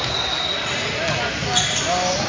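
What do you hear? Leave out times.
Busy sports-hall hubbub: many overlapping voices of players and spectators, with balls bouncing on the hardwood court as scattered sharp knocks and a few brief high-pitched squeaks.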